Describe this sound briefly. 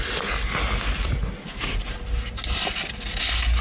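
Paper pages of a softcover car owner's manual being turned and leafed through: irregular rustling and flicking with small clicks.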